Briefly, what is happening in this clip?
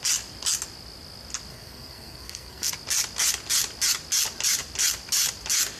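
Ratcheting screwdriver being worked back and forth by hand to drive screws into a plastic tool housing.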